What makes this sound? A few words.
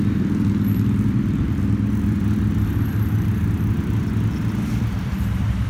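small motor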